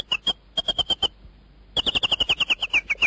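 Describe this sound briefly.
Bird calling in bouts of rapid chattering trills.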